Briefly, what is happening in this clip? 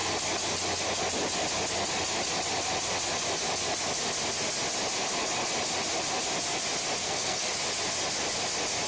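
High-speed exam-table paper roll machine running steadily: a loud, even mechanical whir and rattle from its rollers and drive.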